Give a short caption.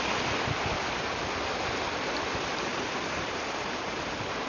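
Steady wash of sea waves on a shore, an even rushing noise with a few faint knocks.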